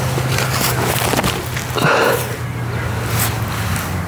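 A disc golf drive thrown in an open field, heard over steady outdoor noise with a low hum: short rustling sounds of the run-up about a second in, then a louder brief burst about two seconds in at the throw.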